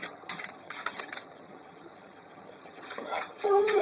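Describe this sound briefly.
A dog's toenails clicking and tapping on a parquet floor as it shifts its feet.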